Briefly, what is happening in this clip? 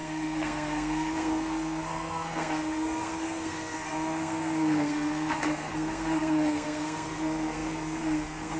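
Brush cutter engine running at high revs.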